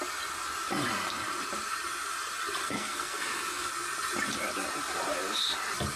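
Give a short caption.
Water running continuously through a toilet's tank fill valve, hissing and splashing from the refill tube into the overflow tube: the toilet keeps running, the sign of a fill valve that won't shut off and needs replacing.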